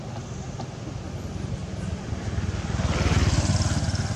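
A motor vehicle's engine running as it passes close by, growing louder to a peak about three and a half seconds in, then fading.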